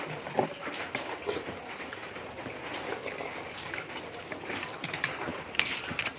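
Eating at a table: a spoon clinking and scraping in a small bowl, with scattered small clicks of cutlery and dishes over a steady background of restaurant noise.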